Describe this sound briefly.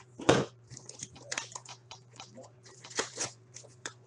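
Shrink-wrapped cardboard hockey card box being slit open and handled: a run of irregular crinkles, crackles and short scrapes of plastic wrap and cardboard.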